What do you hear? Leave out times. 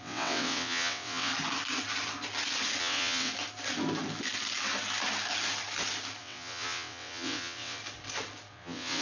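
Clear plastic bag crinkling and rustling in irregular bursts as it is pulled off a resin 3D printer's red acrylic UV cover.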